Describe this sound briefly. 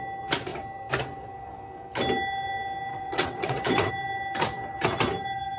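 1968 Williams Lady Luck electromechanical pinball machine in play: rapid, irregular sharp clacks of flippers, bumpers and relays, with bell tones ringing after many of them. A steady tone runs under most of it.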